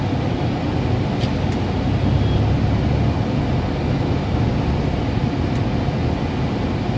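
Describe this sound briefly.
Steady low rumble of a car's engine and road noise heard from inside the cabin while driving in town traffic.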